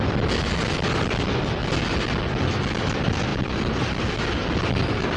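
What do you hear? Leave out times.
Freight train's double-stack well cars rolling past at close range: a steady, even noise of steel wheels running on rail.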